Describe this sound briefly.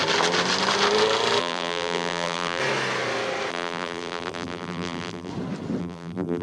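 Mercedes-Benz W124 saloon reversing hard across loose gravel.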